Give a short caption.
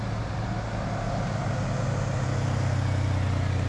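Several side-by-side UTVs driving past on a paved road: their engines run at steady pitches that shift now and then as different machines go by, over tyre and road noise.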